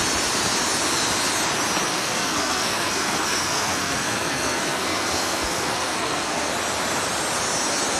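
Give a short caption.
Rushing water of a waterfall, a steady roar with no break.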